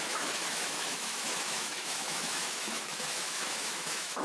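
Plastic bubble wrap rustling and crinkling as it is handled and pulled apart, with a few light crackles.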